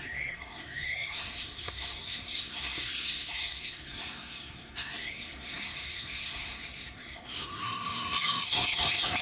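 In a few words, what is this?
parakeet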